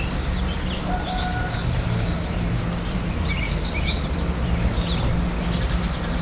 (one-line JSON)
{"title": "Route du Bras des Étangs CILAOS - CILAOS le matin entre deux concerts dhélicoptères", "date": "2020-02-10 07:51:00", "description": "CILAOS le matin entre deux concerts d'hélicoptères (en ce moment il n'y en a pas trop, pas de touristes chinois)", "latitude": "-21.14", "longitude": "55.47", "altitude": "1190", "timezone": "Indian/Reunion"}